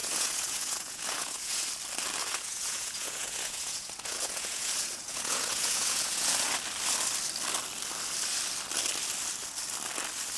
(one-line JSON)
{"title": "Noordwijk, Nederlands - Walking on shells", "date": "2019-03-30 12:30:00", "description": "Walking on shells. It's an accumulation of Solen.", "latitude": "52.26", "longitude": "4.44", "timezone": "Europe/Amsterdam"}